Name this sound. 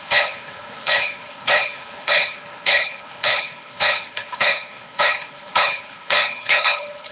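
hammer on anvil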